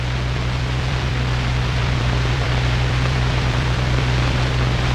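Steady hiss with a low, constant hum underneath: the background noise of an old film soundtrack between lines of narration, with no other sound.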